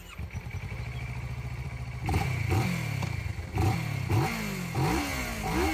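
Kawasaki motorcycle engine idling, then revved in a series of quick throttle blips, about two a second, starting about one and a half seconds in.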